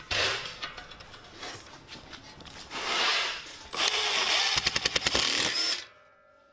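Power drill driving a wood screw through a steel leg bracket into a plywood tabletop. Two short runs come first, then a longer run of about two seconds with a quick series of clicks as the screw goes home, stopping suddenly.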